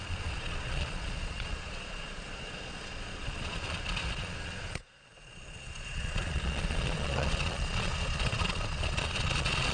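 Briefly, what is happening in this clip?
Jump plane's engine drone with air rushing in at the open door, a steady low hum under a hiss.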